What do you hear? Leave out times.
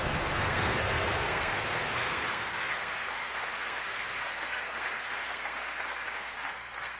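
Audience applauding.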